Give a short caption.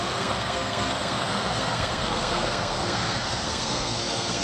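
Mountain stream rushing over rocks at a small cascade: a steady, even rush of water.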